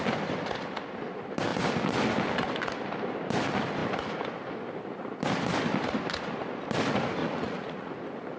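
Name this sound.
fireworks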